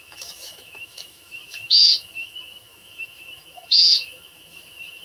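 American woodcock giving its "peent" call twice, each call short, about two seconds apart.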